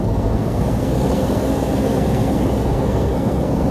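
Vehicle engine and road noise, a steady rumble, from a car driving along a paved road.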